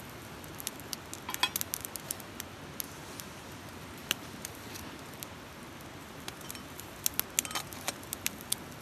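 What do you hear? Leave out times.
Wood campfire crackling: scattered, irregular sharp pops and snaps, coming in clusters, over a faint steady hiss.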